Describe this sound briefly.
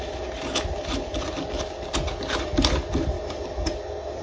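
Irregular light clicks and ticks of a hex key working the screws of a taper-lock bushing, tightening a pulley onto an AC servo motor's shaft, over a steady hum.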